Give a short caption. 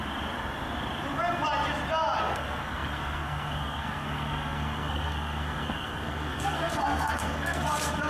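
Footsteps through dry brush and undergrowth.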